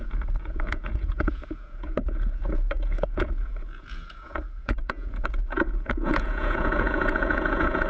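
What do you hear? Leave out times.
Dirt bike engine. A run of sharp knocks and clatter comes first.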